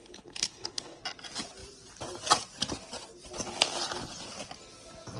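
Handling noise as the phone is moved about: scattered clicks, taps and rustles, with a few sharper clicks near the middle.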